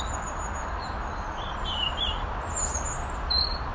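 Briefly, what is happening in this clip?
Robin calling.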